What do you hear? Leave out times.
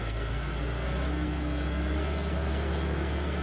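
John Deere 450J crawler dozer's diesel engine running steadily while the machine works.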